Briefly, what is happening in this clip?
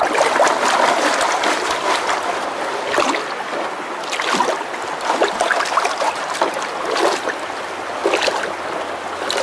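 Gold pan being worked under shallow stream water.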